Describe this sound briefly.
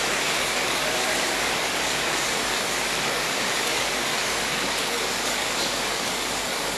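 Heavy rain falling steadily on a wet street, an even hiss with scattered light ticks of single drops.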